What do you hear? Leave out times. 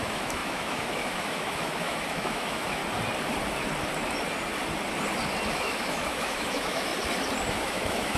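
Shallow river rushing steadily over small cascades through a narrow rock channel.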